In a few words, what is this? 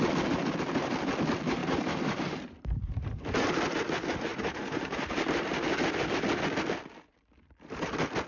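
jug of rocks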